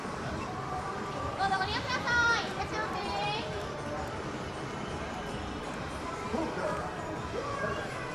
street ambience with a girl calling and inviting costumers
Shibuya, Tokyo, Japan, November 2013